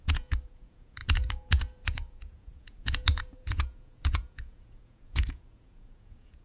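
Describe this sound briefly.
Typing on a Cherry MX mechanical keyboard: short bursts of keystrokes with pauses between them.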